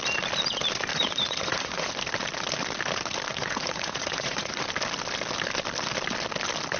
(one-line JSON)
{"title": "Pourcharesses, France - Frozen stream", "date": "2016-04-28 06:10:00", "description": "The Lozere Mounts. Early on the morning, slowly the sun is awakening. I'm shivering because of cold. This is a small stream, with a large part completely frozen.", "latitude": "44.40", "longitude": "3.86", "altitude": "1487", "timezone": "Europe/Paris"}